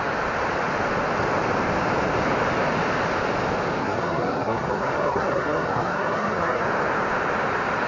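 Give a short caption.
Atlantic surf breaking and washing up a sandy beach.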